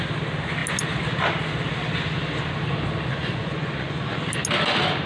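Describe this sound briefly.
Steady low mechanical hum, like an engine running at idle.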